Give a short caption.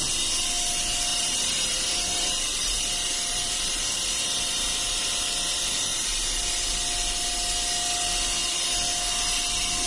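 Steady machinery noise of a ship's pump room: electric motor-driven pumps running, a constant hiss with a few steady hums underneath.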